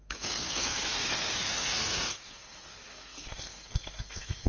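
Fresh curry leaves hitting hot oil with spluttered mustard seeds in a stainless steel kadai: a loud sizzle starts suddenly and holds for about two seconds, then drops to a quieter sizzle with scattered crackles.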